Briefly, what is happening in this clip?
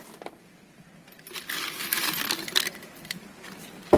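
Hammer blows and knocking on sheet-metal roofing: scattered knocks.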